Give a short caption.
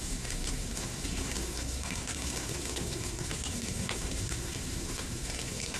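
Snow crackling: a steady fine hiss dotted with many small, sharp crackles and clicks.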